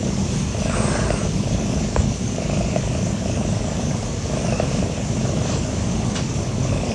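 Domestic cat purring softly while being stroked, a low rumble that swells and fades with each breath.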